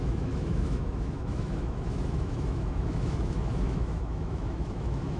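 Steady low rumble inside a moving car's cabin: strong blizzard wind buffeting the car, mixed with tyre and engine noise.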